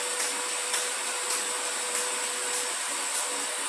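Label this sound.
welding arc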